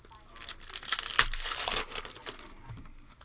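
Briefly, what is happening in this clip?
Foil trading-card pack wrappers being torn open and crinkled by hand.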